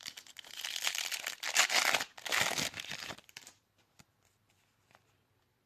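Foil wrapper of a trading card pack being torn open and crinkled for about three and a half seconds, then a few faint taps of cards being handled.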